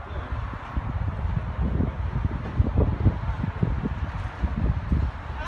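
Wind buffeting a cell phone's microphone: an irregular, gusty low rumble.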